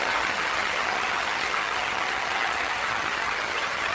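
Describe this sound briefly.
Audience applauding, a dense, even clapping at a steady level.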